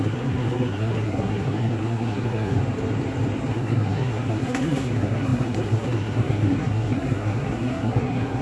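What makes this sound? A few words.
machine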